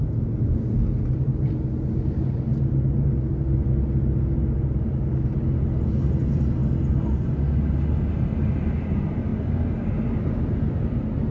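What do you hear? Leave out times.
Car interior driving noise: a steady low rumble of engine and tyres on the road, heard from inside the cabin, with the engine hum shifting slightly as the car speeds up and slows.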